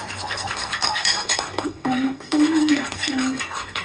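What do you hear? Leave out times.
A spoon stirring and scraping in a bowl of thick shampoo and salt.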